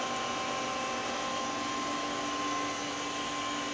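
Steady machine hum of a Star SV-20 CNC Swiss-type lathe running, with several steady whining tones over a noise floor; one lower tone fades out near the end.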